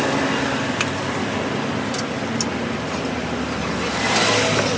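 A motor running steadily with a low, even drone and a few faint clicks.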